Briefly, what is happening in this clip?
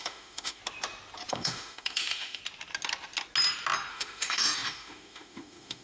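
Hand tools and metal parts clinking, knocking and rattling in short irregular bursts with quiet gaps, as the old Solex carburettor and its air intake are unbolted and lifted off the engine.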